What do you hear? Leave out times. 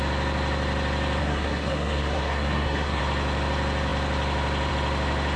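Caterpillar C15 diesel engine of a Peterbilt 379 semi running at low revs as the truck creeps forward pulling B-train flatbed trailers.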